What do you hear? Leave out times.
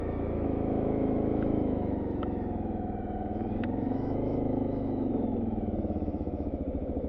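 Honda Monkey's 125cc single-cylinder engine running steadily and fairly quietly, with a few sharp clicks.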